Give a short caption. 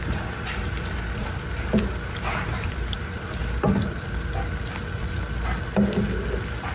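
Pork pieces simmering and sizzling gently in soy sauce and vinegar in a frying pan, under a wooden spatula that stirs them.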